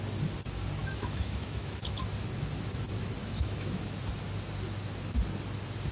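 Computer keyboard keys clicking in scattered, irregular keystrokes as a line of text is typed, over a low steady hum.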